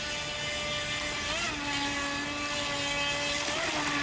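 Radio-controlled model boat's motor running at speed with a steady high whine, its pitch briefly rising and falling about one and a half seconds in and again near the end as the throttle changes, getting louder toward the end.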